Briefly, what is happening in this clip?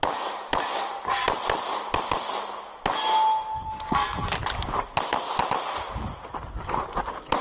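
Pistol gunfire on a practical-shooting stage.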